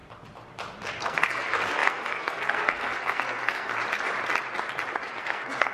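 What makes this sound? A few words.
applause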